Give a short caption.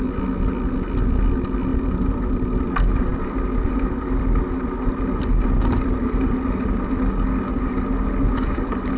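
Steady rumble of wind on the microphone and bicycle tyres rolling fast down an asphalt road, with a couple of short clicks.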